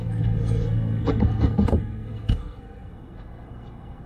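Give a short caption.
Wooden access panel of a van's bed platform being knocked and shifted by hand as it is worked loose.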